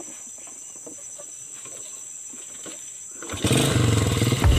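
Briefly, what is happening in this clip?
Steady high-pitched drone of insects, with faint scattered rustles.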